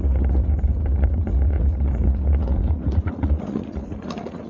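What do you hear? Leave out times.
Summer toboggan sled running down a steel trough track: a steady low rumble with frequent clicks and knocks as it rides the track.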